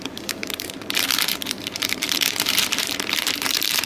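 Clear plastic bag around a bundle of embroidery floss skeins crinkling as it is handled: a rapid run of crackles, sparse at first and busier from about a second in.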